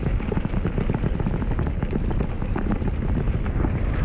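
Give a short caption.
Polygon Siskiu D5 full-suspension mountain bike descending a dirt trail at speed: steady tyre rumble with many small clicks and rattles from the bike, heavily buffeted by wind on the GoPro microphone.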